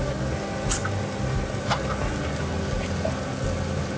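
Shallots, ginger and curry powder sizzling gently in a cast-iron Dutch oven, a steady hiss with a faint steady hum, broken by a few short clicks about one and two seconds in.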